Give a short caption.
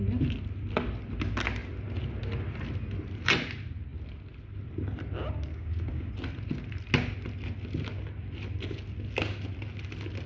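Plastic mailer bag being torn open and handled: irregular crinkling and crackling with a few sharp snaps, as a parcel is unpacked by hand.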